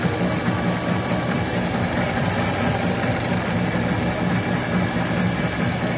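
JUKI industrial sewing machine running steadily at speed, its needle stitching freehand embroidery on a fabric name patch.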